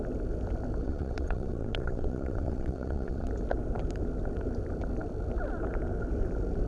Birštonas, Lithuania, the dam underwater
Underwater microphone near small dam